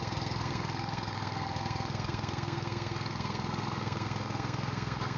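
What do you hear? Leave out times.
Power tiller engine running steadily.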